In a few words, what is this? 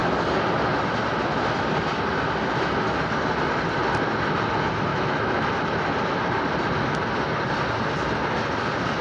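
train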